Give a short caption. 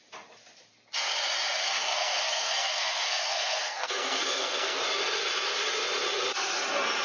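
Milwaukee M18 cordless drill driving a hole saw through plywood, guided by a homemade hole saw guide, in four steady cutting runs of falling length with short pauses between.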